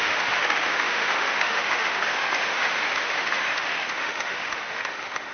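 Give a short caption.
Crowd applauding.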